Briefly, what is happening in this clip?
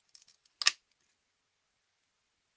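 Small hand tool work with pliers on thin wire: a few light clicks.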